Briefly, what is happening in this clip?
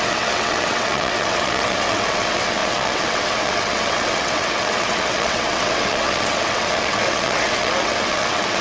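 A steady mechanical hum over an even hiss, holding the same pitch without change, like a machine running nearby.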